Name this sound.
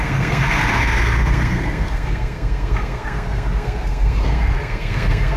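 background noise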